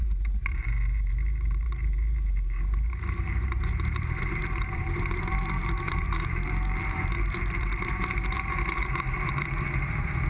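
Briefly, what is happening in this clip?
ATV engine running as the quad is ridden, its pitch drifting up and down with the throttle.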